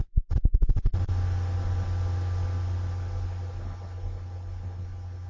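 A steady low electrical hum and hiss in the recording, with rapid crackling dropouts where the sound cuts in and out during the first second.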